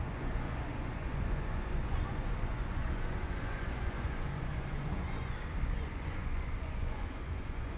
中山區大直里, Taipei City - Walking across different streets
Walking across different streets
Binaural recordings, Please turn up the volume a little
Zoom H4n+ Soundman OKM II